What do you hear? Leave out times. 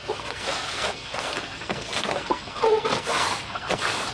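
A cloth wiping large green leaves on a woven bamboo tray: repeated irregular rubbing and rustling strokes of cloth on leaf.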